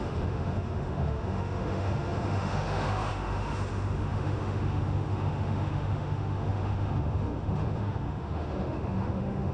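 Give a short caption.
Vehicle engine and road noise from driving slowly through street traffic, a steady low drone.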